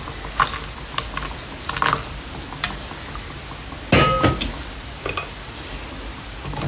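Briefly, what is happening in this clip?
Hot water poured from a gooseneck kettle into a glass French press of coffee grounds and spices.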